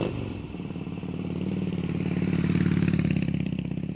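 Motorcycle engine running with a fast pulsing beat. It grows louder to a peak about three seconds in, then eases back.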